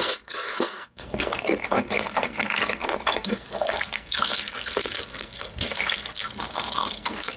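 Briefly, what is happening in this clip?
Close-miked slurping of spaghetti in cream sauce and wet, smacking chewing, a dense run of small sticky clicks with a couple of brief pauses.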